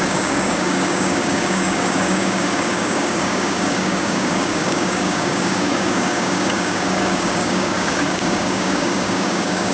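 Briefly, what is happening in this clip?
Steady cabin noise inside a Boeing 777-200ER taxiing with its engines at idle: an even rushing hum with a few faint steady tones running through it.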